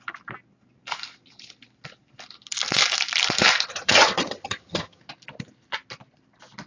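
Trading-card pack wrapper being torn open by hand: a few small rustles, then a dense crinkling rip about three to four seconds in, followed by scattered crinkles and clicks as the wrapper comes off and the cards are handled.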